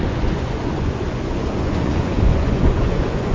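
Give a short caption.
Sea surf washing against the rocks below, with wind buffeting the microphone.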